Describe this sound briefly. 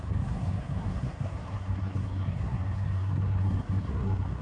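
Rice combine harvester's engine running steadily as the machine cuts rice, a constant low drone.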